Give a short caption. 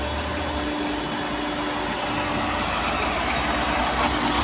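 Tata Winger van's diesel engine running at low speed as the van is manoeuvred to turn around.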